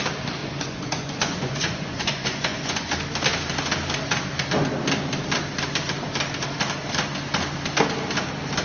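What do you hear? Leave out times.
Many hands scraping the skins off red carrots with metal blades on a metal table: a dense, irregular clatter of quick scraping strokes and clicks. A low steady hum runs underneath.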